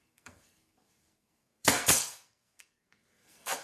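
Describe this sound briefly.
Nail gun firing two nails in quick succession.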